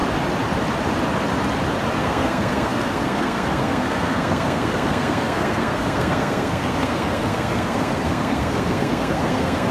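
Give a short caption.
Floodwater of the swollen River Ribble rushing and pouring over walls and railings.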